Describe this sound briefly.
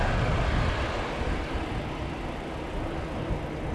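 Wind and road noise from a bicycle ride, picked up by an action camera: a steady rush with heavy low rumble, slowly fading.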